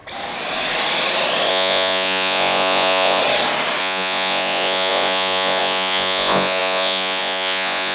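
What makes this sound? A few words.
vacuum cleaner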